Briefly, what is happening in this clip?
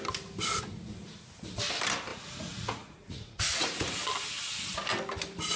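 B.GF-401 automatic tube filling and sealing machine running: metal clicks and knocks from its indexing turntable and stations.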